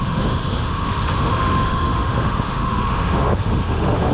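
Boat motor running under wind buffeting on the microphone, with a steady whine that stops about three seconds in.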